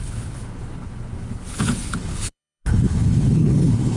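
Steady low road and engine rumble inside a moving car's cabin, with a couple of short hissy noises about two seconds in. The sound cuts out for a moment about two-thirds through, then returns as a louder low rumble.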